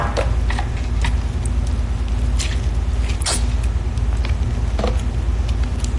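A few scattered small clicks and taps of food and plate being handled close to a phone's microphone, the sharpest about three and a half seconds in, over a steady low hum.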